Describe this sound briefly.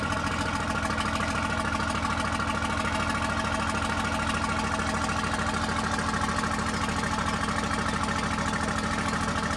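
Higgins boat (LCVP) engine idling steadily.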